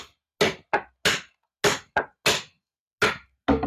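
A large fixed-blade chopping knife striking a pine dowel on a wooden stump in about nine quick, sharp chops, roughly two a second. The last, heavier-sounding chop breaks the dowel through.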